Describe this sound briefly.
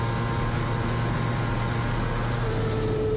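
Kawasaki ZX-10R's inline-four engine running flat out near 320 km/h under heavy wind rush.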